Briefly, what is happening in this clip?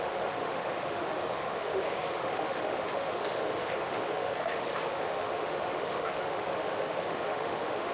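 Electric potter's wheel running steadily with a low hum while wet, slip-covered hands squish and slide over the spinning clay pot to smooth its walls.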